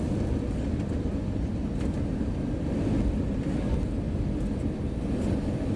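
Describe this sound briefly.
Steady rumble of an Airbus A320's engines and airflow heard from inside the passenger cabin during the descent on approach to landing.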